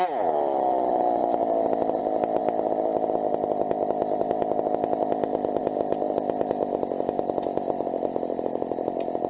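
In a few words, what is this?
chainsaw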